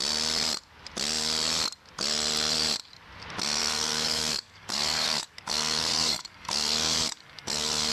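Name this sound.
pneumatic chisel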